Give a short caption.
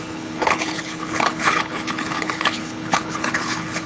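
Handling noise from a small pin-back badge toy: rustling and clicking of its plastic wrapper and fingers.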